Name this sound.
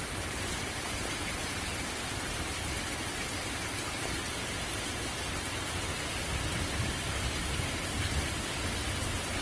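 rain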